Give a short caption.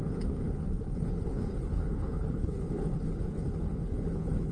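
Steady road and engine noise inside the cabin of a van cruising along a paved road.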